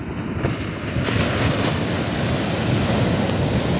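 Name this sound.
surf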